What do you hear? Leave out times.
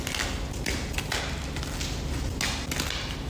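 Blocks of Cali Crush plain gym chalk crushed and crumbled by hand.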